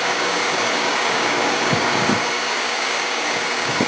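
Steady whirring of a fan or motor, with a few faint light clicks of small metal measuring tools being handled, about two seconds in and again near the end.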